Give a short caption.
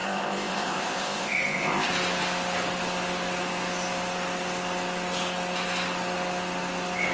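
Steady machinery hum of a moored car ferry, a low drone with several higher steady tones, with a few metallic clanks as a car drives off over the steel vehicle ramp.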